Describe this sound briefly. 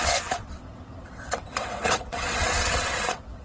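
Cordless power driver running in several short bursts.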